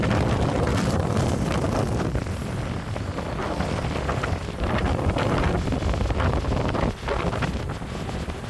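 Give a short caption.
Wind buffeting the phone's microphone on a moving motorcycle, over the Yamaha motorcycle's running engine and road noise. The rush rises and falls throughout.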